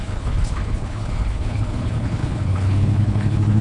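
Engine of a road vehicle, a low steady hum that grows louder over the last couple of seconds, as a car or truck draws near.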